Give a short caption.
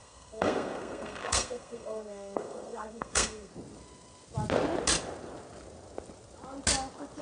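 New Year's fireworks going off.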